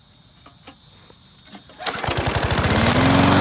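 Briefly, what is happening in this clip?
Small engine of a walk-behind rotary lawnmower.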